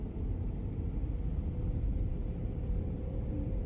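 Steady low rumble of a running car heard from inside the cabin, with a faint steady hum over it, the engine and air conditioning running.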